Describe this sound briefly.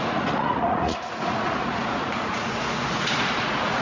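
Steady din of an ice hockey rink during play.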